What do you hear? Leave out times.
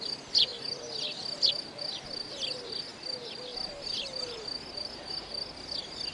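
Outdoor insect ambience: a steady, high, pulsing trill throughout, with frequent short sharp chirps over it.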